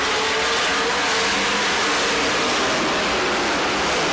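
Race truck engines running hard around the oval as trucks pass: a loud, steady engine drone whose pitch wavers slightly.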